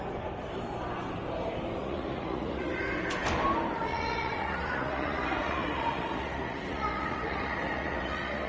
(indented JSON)
{
  "title": "St. Matthews, Louisville, KY, USA - Consuming",
  "date": "2013-11-13 15:00:00",
  "description": "Next to rides for children inside of a shopping mall. Shoppers passed by and children played nearby.\nRecorded on a Zoom H4n.",
  "latitude": "38.25",
  "longitude": "-85.61",
  "altitude": "169",
  "timezone": "America/Kentucky/Louisville"
}